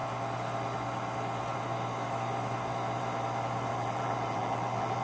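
KitchenAid stand mixer running steadily, driving its fruit and vegetable strainer attachment, whose screw pushes tomatoes through the cone strainer. A brief knock right at the start.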